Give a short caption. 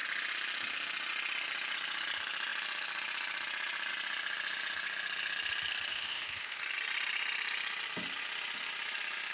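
Candle-powered put-put (pop-pop) boat running continuously with a rapid rattling putter. Its diaphragm boiler pops in and out as steam builds and condenses, pushing water out of the pipes and sucking it back in, which drives the boat forward.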